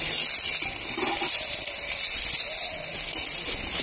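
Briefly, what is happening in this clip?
Pumpkin-flower fritters frying in shallow oil in a metal karahi, a steady sizzle, with a metal spatula now and then scraping and knocking on the pan as the fritters are turned.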